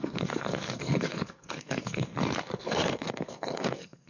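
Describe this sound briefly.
Silicone push-pop fidget toy being pressed bubble by bubble.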